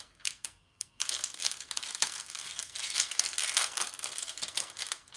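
Clear plastic wrap and a brown paper sleeve crinkling as they are peeled off a new paintbrush by hand. There is a brief pause about a second in, then steady crinkling.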